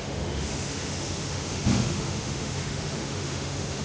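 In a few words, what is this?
ambient noise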